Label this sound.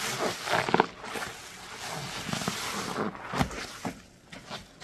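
sponge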